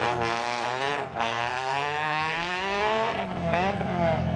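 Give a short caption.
Rally car engines: a car accelerates hard away with several rising sweeps in pitch as it climbs through the gears.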